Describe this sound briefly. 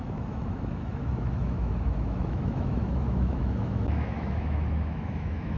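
Steady low rumble of traffic and vehicle noise.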